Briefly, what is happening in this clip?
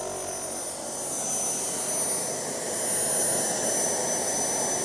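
Homemade Kamps-design gas turbine running on kerosene.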